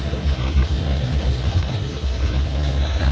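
A loud, muddy low rumble of bass from an outdoor stage's PA speakers, heavy enough to swamp the phone's microphone, with faint voices above it.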